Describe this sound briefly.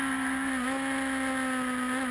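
Racing superbike's engine heard onboard at a race start.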